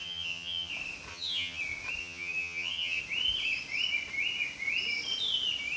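A songbird singing in the woods: a long, unbroken run of quick, repeated clear notes, each sliding downward in pitch.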